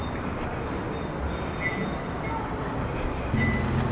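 Steady outdoor city background noise, with a low steady drone coming in suddenly near the end.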